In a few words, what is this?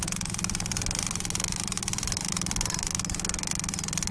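fishing reel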